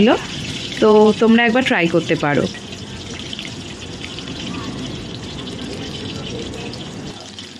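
Paneer fritters in cornflour batter deep-frying in a wok of hot oil: a steady sizzling and bubbling, heard on its own from about two and a half seconds in.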